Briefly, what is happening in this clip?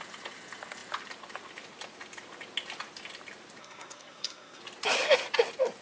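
Wild boar piglet chewing and smacking on an orange: a run of wet clicks and crunches.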